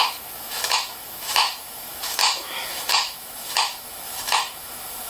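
Kitchen knife slicing a garlic clove into thick slices on a cutting board, each cut ending in a sharp knock on the board: about eight cuts at a slow, even pace.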